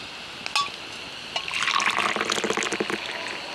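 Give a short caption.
Glass teapot and its glass infuser clinking as the infuser is lifted out.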